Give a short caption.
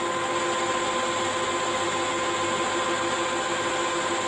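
Metal lathe starting up.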